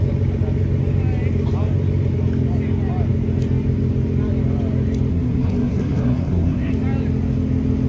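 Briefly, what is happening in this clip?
Two cars idling at a drag-race start line, their engines running steadily for most of the time.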